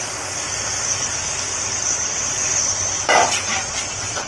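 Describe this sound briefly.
Hot oil sizzling steadily in a metal pot of fried onions as raw chicken pieces go in.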